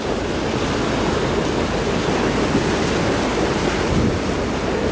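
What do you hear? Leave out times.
Steady rush of water along the hull of a moving boat, mixed with wind buffeting the microphone.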